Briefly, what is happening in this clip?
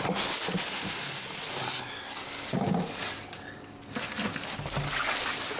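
Cardboard box and packing material rubbing, scraping and rustling as a boxed aquarium chiller is unpacked.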